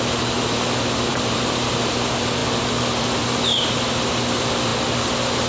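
Steady background hiss with a low, even hum. A short high chirp falls in pitch about three and a half seconds in.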